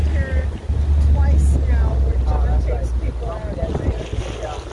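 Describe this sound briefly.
Steady low rumble of a pontoon boat underway, wind buffeting the microphone over the motor, with people chatting in the background.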